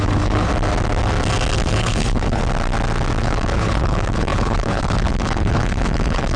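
Yamaha RX100's single-cylinder two-stroke engine running steadily under way at cruising speed.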